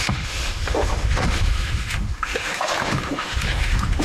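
Wind buffeting the microphone in uneven gusts over water lapping against a drifting boat's hull, with a few short knocks.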